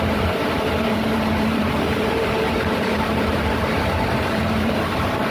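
Steady whoosh of a running electric fan with a faint constant hum.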